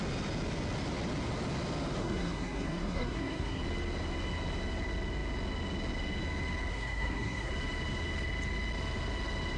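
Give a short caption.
Military helicopter at close range: loud rotor wash and engine noise buffeting the microphone.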